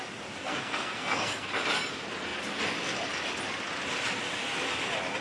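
Loaded covered hopper cars of a grain train rolling past close by: steady rumble of steel wheels on rail with repeated clicking of the wheels and a few brief, faint wheel squeals.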